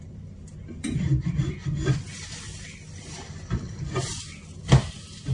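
A spatula scraping and sliding against a frying pan as a slice of egg-in-bread toast is lifted and flipped, with a few short knocks in the second half.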